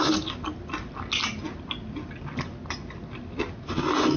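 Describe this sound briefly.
Close-miked wet chewing and lip smacking of soft udon noodles and egg-battered jeon in a spicy kimchi broth.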